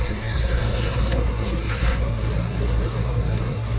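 Stretch-release adhesive strip behind a laptop LCD panel being pulled out and stretched, with a faint falling squeak in the first second or so, over a steady low hum.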